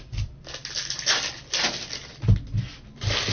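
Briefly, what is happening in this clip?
Foil trading-card pack wrappers crinkling and tearing as packs are ripped open and cards are handled, in a long run of short, irregular crinkly bursts. A few soft knocks come from card stacks set down on the table.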